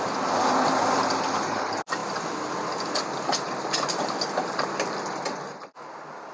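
An egg frying in hot oil in a wok: a steady sizzle scattered with irregular crackles and pops of spitting oil, breaking off briefly twice.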